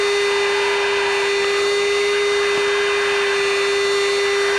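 Steady cockpit noise of a Mirage III jet in flight: an even rushing hiss with a constant mid-pitched electrical hum running through it.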